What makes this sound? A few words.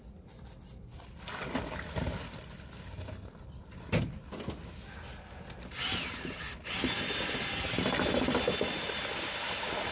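drill mixer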